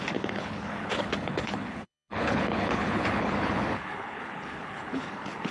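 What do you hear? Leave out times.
Footsteps crunching on packed, icy snow, with scattered sharp crunches and knocks. The loudest come in a run of three and, later, one or two more.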